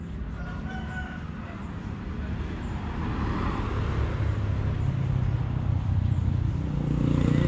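A motor vehicle engine running close by, getting steadily louder, with a rooster crowing briefly about a second in.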